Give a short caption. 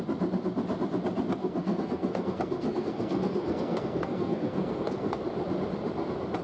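Narrow-gauge steam locomotive 99 1772, an LKM Babelsberg-built tank engine, running past with steam blowing from its cylinders. Its coaches follow with the wheels clicking over the rail joints.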